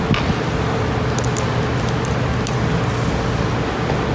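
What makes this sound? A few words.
room tone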